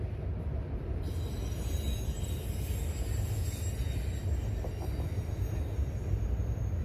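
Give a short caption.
Loaded autorack freight cars rolling past with a steady low rumble of wheels on rail.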